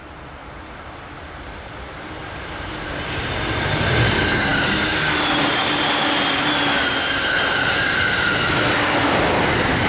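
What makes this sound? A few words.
train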